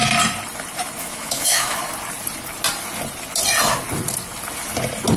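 Fried cauliflower florets being stirred and tossed in a wok of sizzling Manchurian sauce: a steady sizzle with the spatula knocking and scraping against the pan about half a dozen times. The sound cuts off suddenly near the end.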